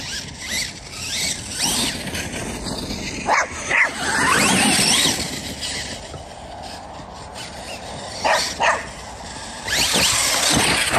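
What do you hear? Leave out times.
A small dog barking repeatedly in short yaps, over the electric motor of a Losi King Sling RC monster truck whining in several bursts of acceleration.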